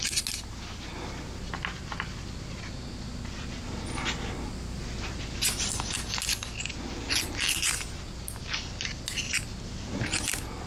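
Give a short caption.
Flux brush scraping and clicking against a copper pipe fitting as flux is spread inside and outside it, in uneven bursts of short scratchy, metallic strokes.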